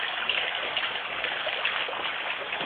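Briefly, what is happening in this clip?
Water pattering and trickling: a steady soft hiss dotted with many small drips and splashes.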